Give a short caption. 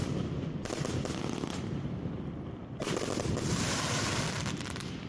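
Folkor "Lucks Out" 88-shot firework cake firing.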